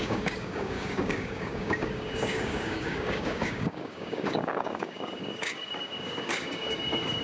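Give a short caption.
Passing train of vintage heavyweight passenger coaches at close range: steel wheels clicking over rail joints and rumbling on the track, with high-pitched wheel squeal that comes and goes.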